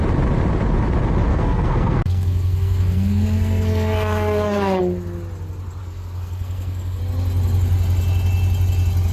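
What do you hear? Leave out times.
A nitrous-fed V8 sedan at full throttle in a highway roll race.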